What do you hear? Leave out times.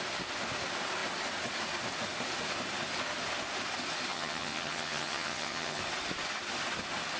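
Steady rushing of wash water at a stone crushing and screening plant, with the plant's machinery running underneath.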